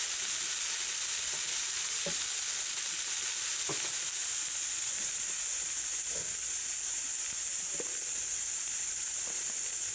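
Vegetables sizzling as they brown in the stainless inner pot of an electric programmable pressure cooker on its sauté setting, a steady high hiss, with a few faint knocks.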